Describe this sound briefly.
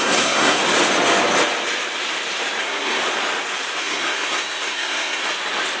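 Freight cars of a passing train, tank cars and lumber-loaded centerbeam flatcars, rolling by: steady wheel-on-rail noise with rapid clicking over the rail joints.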